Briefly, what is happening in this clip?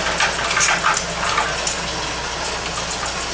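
Steady background hiss.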